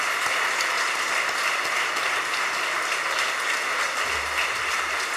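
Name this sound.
crowd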